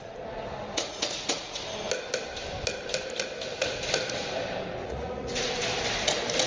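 Airsoft gunfire: sharp, irregular snapping shots, coming thicker and faster from about five and a half seconds in.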